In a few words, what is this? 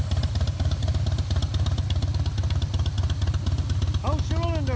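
motorcycle engine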